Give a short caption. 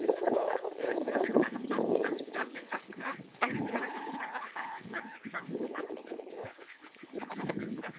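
Farmyard fowl calling in several short runs of clipped, honking notes, with knocking and rustling noises in between.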